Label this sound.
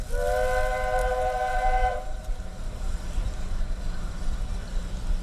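steam locomotive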